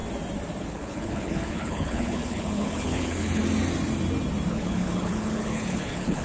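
Road traffic: the steady noise of a busy road, with a vehicle's engine getting louder about halfway through and then easing off. A single short knock near the end.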